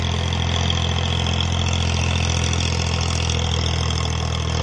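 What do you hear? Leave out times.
Farmtrac 60 EPI tractor's diesel engine running steadily under load while pulling a disc harrow through dry soil.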